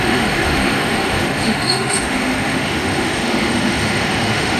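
Steady outdoor background noise, with a few faint high chirps about two seconds in.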